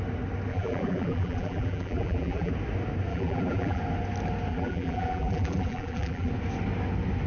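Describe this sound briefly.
Toei 5500 series electric train running at speed, heard from inside the car: steady running noise of wheels on rails, with a crackling of heavy rain against the train.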